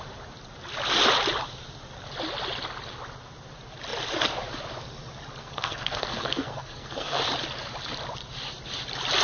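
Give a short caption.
German Shepherd digging in wet sand.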